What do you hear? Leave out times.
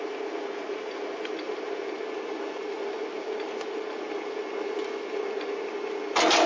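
F&G spiral binding machine running with a steady motor hum.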